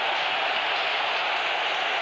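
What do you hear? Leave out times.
Football stadium crowd cheering steadily as a goal is celebrated, heard through an old TV broadcast's narrow sound.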